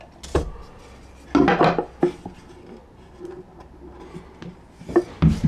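Clatter and knocks of hard objects being handled and set down: a single sharp knock, then a louder cluster of clattering knocks about one and a half seconds in, and another run of knocks near the end.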